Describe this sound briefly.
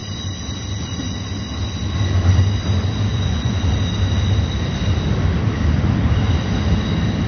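Double-stack intermodal container train rolling past, its well cars' wheels giving a steady low rumble on the rails.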